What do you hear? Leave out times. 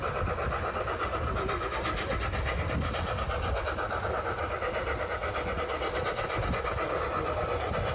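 Small steam locomotive approaching slowly.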